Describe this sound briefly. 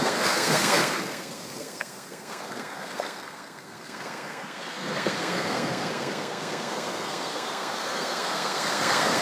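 Mediterranean surf washing in and out at the water's edge: a steady rush that swells with each incoming wave.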